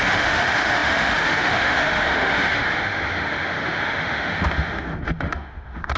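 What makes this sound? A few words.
wind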